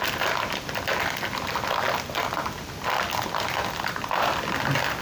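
Crinkling of a foil wrapper being handled, irregular and light, with one louder crackle about four seconds in.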